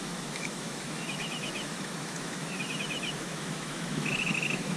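A bird calling in three short trills of quick repeated high notes, about a second and a half apart, the last one buzzier, over faint outdoor hiss.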